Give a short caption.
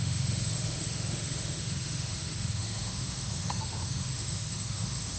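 Steady background noise: an even hiss over a low rumble.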